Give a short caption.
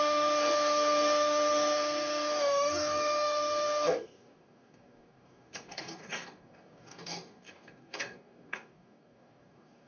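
Pneumatic die grinder spinning up with a rising whine and running at a steady high whine against an aluminum radiator pipe.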